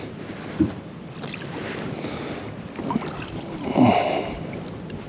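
Wind on the microphone and water around a small fishing boat, with a light knock about half a second in and a louder thump about three and a half seconds in.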